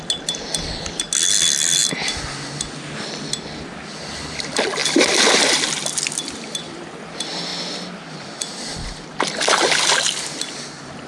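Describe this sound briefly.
Korum Neoteric FS 5000 spinning reel being wound in spurts.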